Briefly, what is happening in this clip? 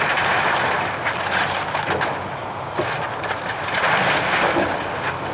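Komatsu hydraulic excavator running while it breaks up a collapsed wooden house: a steady engine drone under crunching and cracking of splintering timber.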